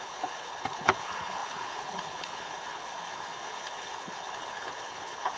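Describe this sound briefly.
Water sounds on a freediving dive.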